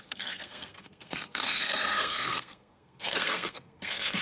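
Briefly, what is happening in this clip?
Thick frost built up inside a freezer being scraped.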